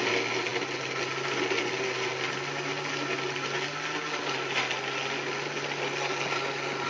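Electric kitchen blender running continuously, blending a drink with ice cubes. The motor hum is steady, its pitch dropping a little about halfway through.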